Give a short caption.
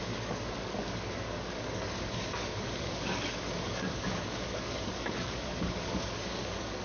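Onion and ginger sizzling steadily in hot oil in a nonstick frying pan, with scattered sharp clicks and knocks of a spoon against the pan as raw chicken thighs are laid in.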